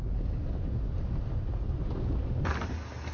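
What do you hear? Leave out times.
Wind buffeting the microphone of a camera mounted on a pickup's hood, over the low rumble of the truck driving on a dirt road.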